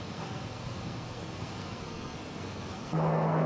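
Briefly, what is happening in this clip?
Birds chirping briefly in short repeated falling calls over a low hum.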